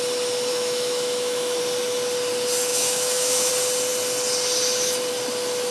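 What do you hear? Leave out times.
Vacuum cleaner running steadily, a constant whine with air hissing through the crevice nozzle.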